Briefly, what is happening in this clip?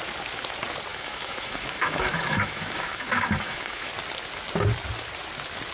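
Plastic rain-collection buckets and their lids being handled.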